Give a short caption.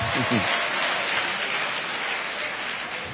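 A congregation applauding.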